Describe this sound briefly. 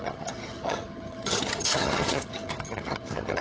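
Hand ratchet clicking in bursts and loose metal clinks as the rear-fender bolts on a Harley-Davidson Electra Glide are backed out, over a steady faint hum.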